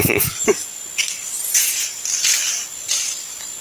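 A person's laughter trailing off in the first half-second, then quiet outdoor ambience with a few faint, brief rustling sounds.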